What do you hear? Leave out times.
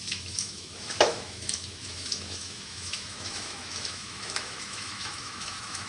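Minced chicken and tomato mixture sizzling faintly in a pan as a spatula stirs it.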